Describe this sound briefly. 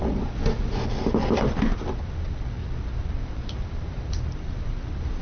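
A folding knife slitting the packing tape on a cardboard shipping box, with scraping and rubbing of blade on tape and cardboard in several short spells and a few sharp clicks.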